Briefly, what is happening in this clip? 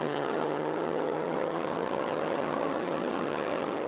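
A road vehicle passing.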